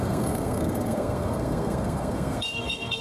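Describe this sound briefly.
Classic-car horns tooting over the low rumble of slowly passing cars.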